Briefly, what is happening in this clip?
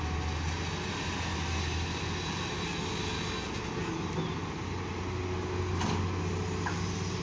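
Diesel engine of a Hitachi Zaxis 225USR excavator running steadily under load while it loads a dump truck, with a few sharp knocks as rock and soil drop into the steel tipper bed. Short spells of hiss come and go over the engine hum.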